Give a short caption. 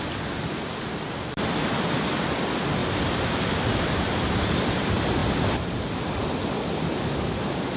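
Steady rush of ocean surf breaking on a rocky shore.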